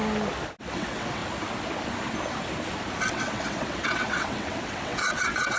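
A metal garden trowel scraping and prying under a mat of moss on a rock, in three bursts of rough scrapes and clicks, the loudest near the end, over the steady rush of a nearby stream.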